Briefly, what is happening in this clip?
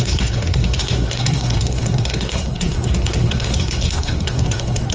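Silicone spatula stirring a thick, creamy chicken and mashed potato mixture in a skillet: soft wet stirring with small irregular taps and scrapes against the pan.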